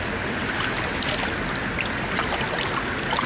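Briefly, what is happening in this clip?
Steady rush of a shallow river's flowing water.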